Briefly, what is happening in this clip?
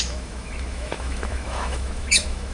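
Wild birds calling.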